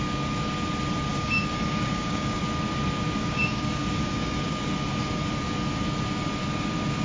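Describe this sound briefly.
A temperature-humidity test chamber runs with a steady machine hum and fan noise.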